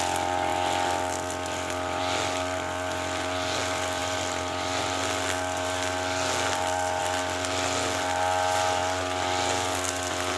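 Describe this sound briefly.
UM328 brushcutter engine running steadily at high speed, a continuous drone, as its 2.4 mm nylon line cuts grass down to the ground.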